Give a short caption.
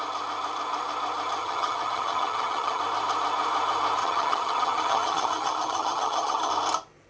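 Small Manson lathe running under a deep cut in aluminium bar, peeling off a long continuous spiral chip, slowed down by the depth of cut; a steady mechanical running sound with several pitched tones that grows steadily louder.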